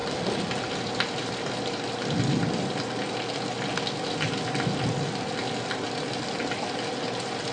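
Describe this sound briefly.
Heavy rain falling steadily, with scattered sharp drips from leaky gutters.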